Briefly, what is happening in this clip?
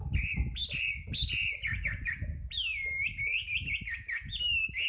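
Chinese hwamei (Garrulax canorus) singing.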